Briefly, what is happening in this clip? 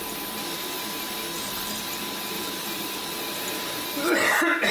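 RepRap Huxley 3D printer running steadily mid-print.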